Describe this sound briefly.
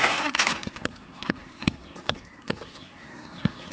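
Gritty scraping and crunching of crushed stone and dry Quikrete concrete mix being shovelled and worked by hand around concrete landscape edging blocks.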